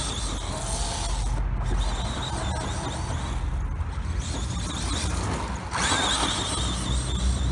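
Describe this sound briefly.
Kyosho DBX VE 1/10 4WD buggy's Orion Vortex 10 brushless motor and drivetrain whining as the buggy plows through long grass.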